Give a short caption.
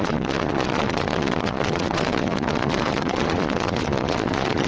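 Jeep CJ7 driving at steady speed, heard from outside the body: a constant rush of wind buffeting the microphone over tyre and engine noise on asphalt.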